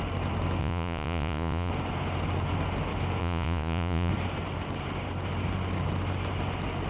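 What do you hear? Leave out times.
A moving vehicle's engine with a steady low hum, over constant road and wind noise.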